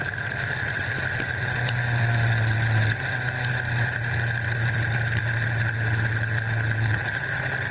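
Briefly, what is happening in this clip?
Superkart's 250cc two-stroke engine at racing speed, heard on board on a wet track.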